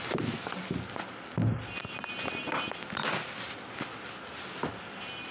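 Thin clear plastic bag crinkling and crackling as a child's hands scrunch it, with a quick run of sharp crackles and a heavier thump in the first three seconds, then only a few faint crackles.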